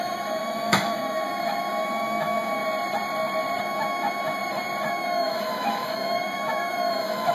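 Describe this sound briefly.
Stepper motors of a filament-drive delta 3D printer whining as they move the carriages during a print, the pitch wavering up and down with each move.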